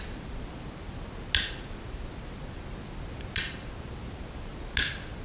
Sound effects > Objects / House appliances
Lamp Switch easy Recorded that sound by myself with Recorder H1 Essential / in office